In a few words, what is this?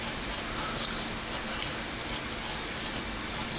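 pencil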